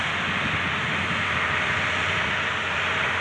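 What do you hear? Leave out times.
Crawler bulldozer's diesel engine running steadily under load as the machine pushes through grass and soil, a constant low hum with a dense rumble over it.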